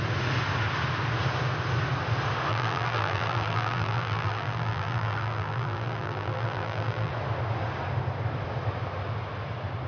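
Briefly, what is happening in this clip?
Jet airliner's engines passing by.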